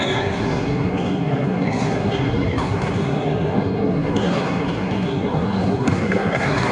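Badminton play on an indoor court: repeated sharp racket strikes on the shuttlecock and brief shoe squeaks on the court floor, over a steady low hum in a large hall.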